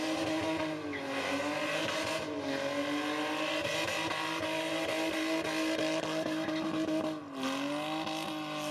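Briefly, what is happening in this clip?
BMW saloon's engine held at high revs while its rear tyres spin and squeal in a smoky burnout.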